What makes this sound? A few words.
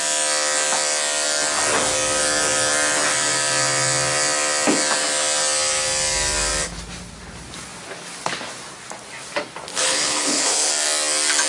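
hair clippers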